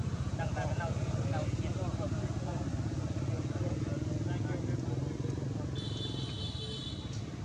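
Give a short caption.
A motor running steadily nearby, a low drone with a fast throb.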